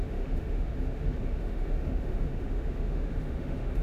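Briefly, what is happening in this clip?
Cabin noise of a 1-ton truck cruising at highway speed: a steady, low rumble of engine and tyres on the road.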